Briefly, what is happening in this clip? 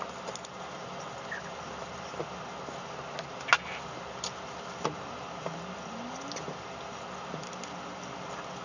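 Scattered light clicks and taps of hands handling loudspeaker crossover parts on a hardboard panel, their wire leads being pushed through drilled holes.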